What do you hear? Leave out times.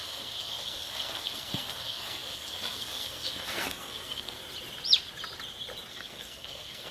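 A brood of young chicks peeping together in a steady, high-pitched chorus.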